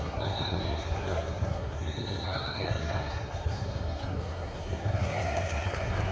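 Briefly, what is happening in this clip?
Indoor basketball game in a large echoing gym: a ball bouncing on the hardwood court, short sneaker squeaks now and then, and indistinct voices from players and spectators.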